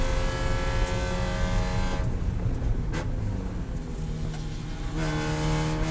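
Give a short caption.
Spec Miata's four-cylinder race engine heard from inside the cockpit at racing speed, its note climbing steadily as the revs rise.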